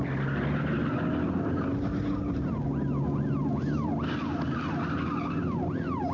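Police car siren wailing up and down about twice a second over a car engine running.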